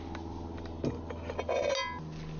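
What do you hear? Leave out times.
Cast-iron Dutch oven and its lid clanking.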